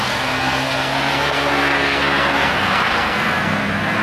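Jet engines of an approaching Airbus airliner on final approach: a steady drone with a few low humming tones under an even rushing noise.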